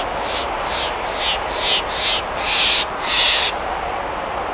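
A bird calling in a run of about nine short high notes over some four seconds, the last two longer and louder, over a steady hiss of mountain wind.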